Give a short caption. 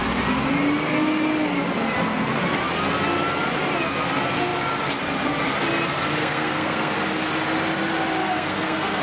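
Caterpillar wheel loader's diesel engine running and revving, its pitch rising and falling as it works, with repeated sharp clanks and hisses.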